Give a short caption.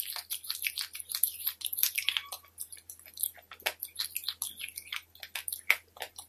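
Crisp, crunchy biting and chewing close to the microphone: many sharp crackles at irregular intervals, some much louder than others.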